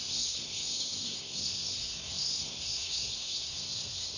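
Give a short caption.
Cicadas singing in a steady, high-pitched, densely pulsing chorus.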